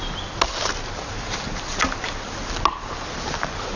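Hatchet chopping a thin branch laid across a tree-stump chopping block: three sharp strikes, the first about half a second in, the others about two and three seconds in.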